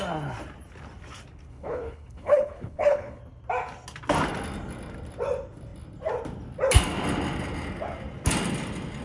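An American Bully dog gives several short, separate barks. A rustling noise comes in partway through, and there are two sharp knocks in the second half.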